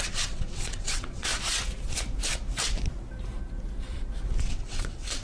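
A tarot deck being shuffled by hand: rapid papery flicks and slaps of cards for about three seconds, a short lull, then a few more flicks near the end.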